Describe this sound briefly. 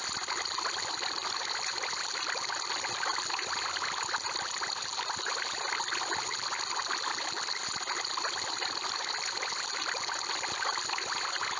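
Aquarium water ambience: continuous bubbling and trickling water with a fine crackle of bursting bubbles, steady and unchanging throughout.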